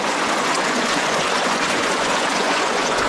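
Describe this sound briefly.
Shallow rocky stream rushing and gurgling over stones, a steady wash of water.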